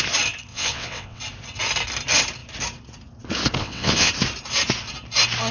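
Child bouncing on a trampoline: a rhythmic series of short rustling, scraping bursts from the mat and springs, about one every half second to second.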